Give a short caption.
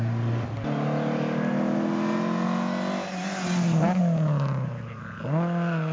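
Race car engines revving hard on a hillclimb, their pitch repeatedly climbing as they accelerate and dropping at each gear change or lift.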